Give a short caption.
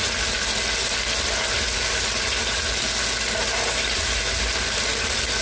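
Chicken fat and juices sizzling steadily in a hot pot after searing, with a few sharp clicks now and then.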